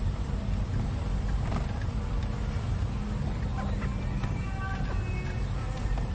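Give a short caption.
Steady low engine and road rumble of a car driving slowly along a town street.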